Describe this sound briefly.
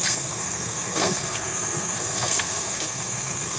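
Idling boat outboard motor with a steady low drone under a high, steady insect hiss.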